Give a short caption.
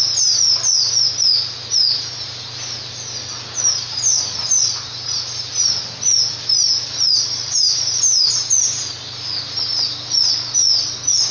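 A crowd of pheasant chicks peeping nonstop.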